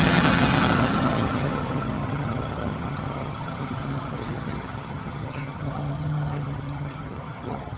Soundscapes > Urban
20250312 JardinsMontbauInstitut Cars People Birds Annoying
Annoying, Birds, Cars, Institut, Jardins, Montbau, People